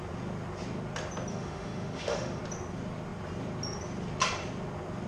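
Metal clinks and knocks from tools and engine parts as a motorcycle engine is worked loose for removal from its frame. Half a dozen short hits are scattered through, the loudest a sharp clank about four and a half seconds in, over a steady low hum.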